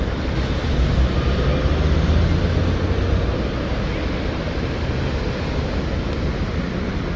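Street traffic at a town intersection: cars driving through, a steady low rumble of engines and tyres that eases off a little in the second half.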